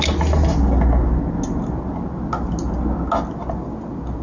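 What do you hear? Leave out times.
Hands zip-tying a sensor cable on an exercise bike frame: faint scattered clicks and snaps.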